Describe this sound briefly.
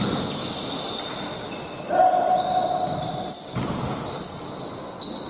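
Basketball game sounds in a reverberant gym: the ball bouncing on the wooden court, players' feet on the floor, and players calling out.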